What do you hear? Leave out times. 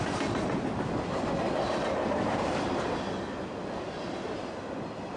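Freight train rolling past, its wheels clicking rhythmically over the rail joints.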